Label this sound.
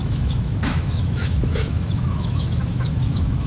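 chicken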